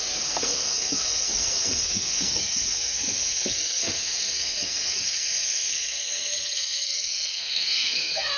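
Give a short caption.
Zip-line trolley running along a steel cable.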